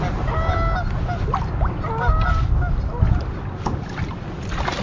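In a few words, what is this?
geese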